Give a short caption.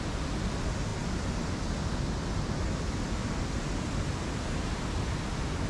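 Steady, loud rush of a mountain waterfall tumbling down a rocky gorge.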